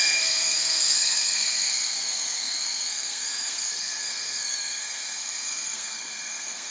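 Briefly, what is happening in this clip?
Syma S33 large-scale coaxial RC helicopter's electric motors and rotors spooling up.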